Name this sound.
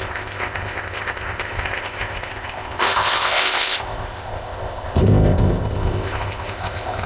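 pot and sink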